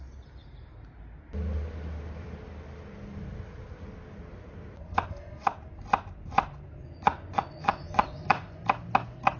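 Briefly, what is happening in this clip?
Kitchen knife chopping an onion on a wooden cutting board.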